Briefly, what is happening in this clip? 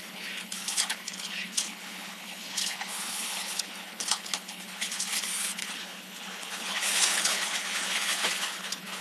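Light metallic clicks, clinks and scrapes of screws and a cordless drill-driver being handled against the metal front grille of a Land Rover Defender as it is screwed back on.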